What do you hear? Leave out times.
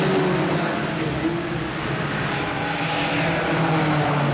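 A pack of classic saloon racing cars accelerating past on a wet track: several engines revving and shifting gears, rising and falling in pitch over the hiss of tyres throwing spray.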